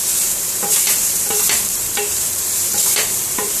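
Wooden spatula stirring and scraping cut green beans around a stainless steel pan, with several sharp scrapes against the metal over a steady sizzle from the still-hot pan.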